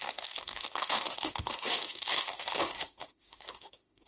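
Foil wrapper of a Panini Absolute football card pack being torn open and crinkled: a dense crackle of tearing and crinkling for about three seconds, then a few faint rustles.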